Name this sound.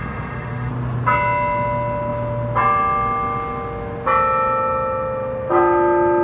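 church bell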